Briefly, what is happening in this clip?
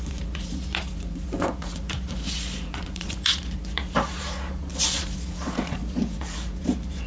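A sheet of paper being handled and creased by fingers on a cutting mat: faint rustles and scrapes.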